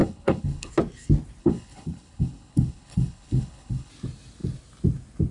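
Plastic toy figure's boots tapped on a dollhouse floor as footsteps: an even run of light taps, about three a second.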